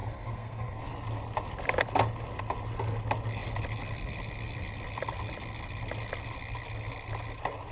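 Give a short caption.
Bicycle on the move: a steady low rumble, with a few sharp clicks and knocks from the bike.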